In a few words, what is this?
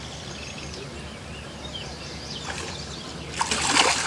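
fish splashing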